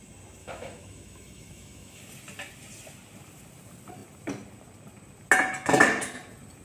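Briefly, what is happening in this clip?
Stainless steel pot lid being handled and lifted off a wok: a few light metallic knocks.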